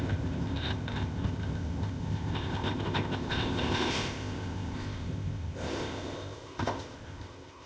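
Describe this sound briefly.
Vekoma Boomerang roller coaster train running its course after release from the lift spike.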